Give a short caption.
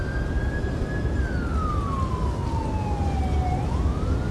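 Emergency vehicle siren wailing.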